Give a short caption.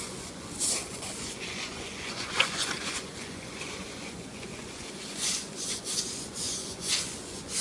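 Paper towel rubbing oil into a wooden spoon, faint scratchy strokes back and forth along the wood.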